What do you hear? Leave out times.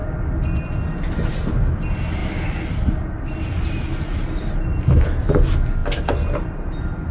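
Steady low outdoor rumble with a few light clicks and taps as 3D-printed plastic letter patterns are drawn out of a rammed green-sand mould.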